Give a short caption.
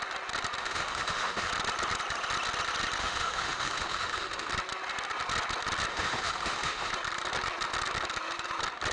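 Electric RC off-road car's motor and drivetrain running, with chassis rattle over rough forest ground, heard through the car's onboard camera.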